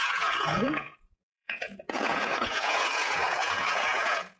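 Glass marbles clattering and clinking against one another as a hand stirs and scoops them in a basin of shallow water. Two stretches of dense rattling, the second starting about two seconds in, each cutting off suddenly.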